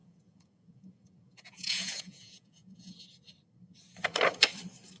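Paper pages of a picture book rustling as a page is turned: a soft swish about two seconds in, then a few crisp flicks of paper about four and a half seconds in.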